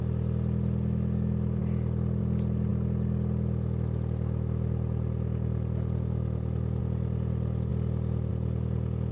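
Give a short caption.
Exhaust of a 1993 Mitsubishi Colt 1.3 four-cylinder engine, heard at the tip of its aftermarket Mugen-style sport muffler.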